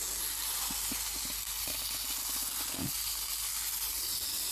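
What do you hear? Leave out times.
Margarine-buttered bread sizzling steadily against the hot plate of an electric sandwich toaster, with a few faint ticks as ham is handled on top.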